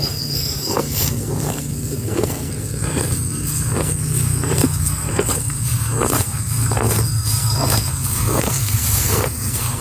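Cow grazing up close: rhythmic crunching and tearing as it crops and chews grass, about two bites a second.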